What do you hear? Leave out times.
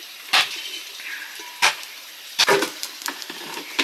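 Metal cooking utensils knocking and scraping on a pot in sharp, irregular clicks.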